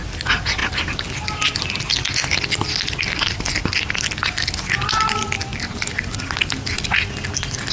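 A cat eating raw meat: rapid wet chewing and lip-smacking clicks, thickest and loudest about one and a half to three and a half seconds in, with a few faint short cat calls between them.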